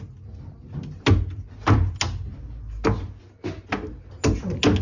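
Wooden honeycomb frames knocking against the metal cassettes and rim of a hand-cranked honey extractor as they are handled, a run of sharp knocks and clacks.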